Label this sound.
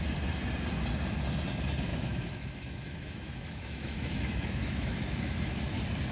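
freight train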